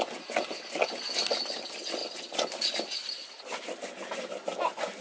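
A stick stirring nettle curry in a metal pot: a rapid, irregular run of light clicks and scrapes against the pot, with a short lull about three seconds in.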